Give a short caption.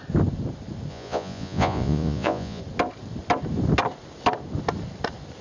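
Hand hammer driving nails into wooden fence poles and rails.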